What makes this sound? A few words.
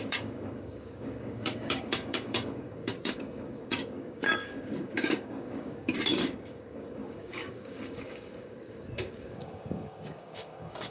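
metalworking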